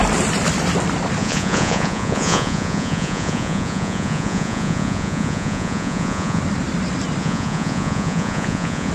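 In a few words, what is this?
swimming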